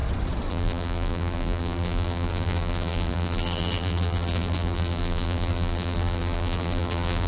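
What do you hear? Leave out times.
Steady splashing and rushing of a water fountain.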